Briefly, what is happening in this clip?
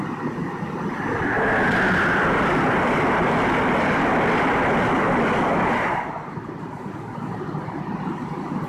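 SEPTA electric commuter train approaching and running into the station, growing steadily louder.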